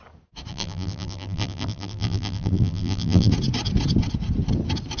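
Quick, repeated scraping strokes against a Chevrolet Chevette's side-window glass, starting about half a second in after a brief silence.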